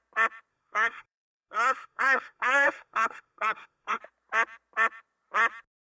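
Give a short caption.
Duck quacking in bursts of about eight to ten quick quacks. Each burst starts loud and fades, with short pauses between the bursts.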